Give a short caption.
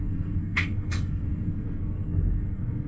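Metre-gauge ABe 4/12 'Saphir' electric train of the Wynental- und Suhrentalbahn running along the line, heard from the driver's cab: a steady rumble of the running gear under a constant electric hum, with a few single knocks.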